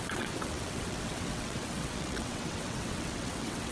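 Steady low hiss of room tone, with a few faint short clicks about a third of a second in.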